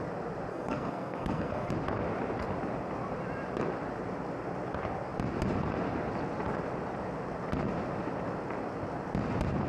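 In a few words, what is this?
fireworks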